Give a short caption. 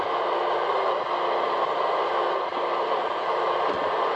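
iRobot Roomba 885 robot vacuum running up close: the steady whir of its vacuum motor and brushes, with small clicks and knocks here and there as it drives along the walls.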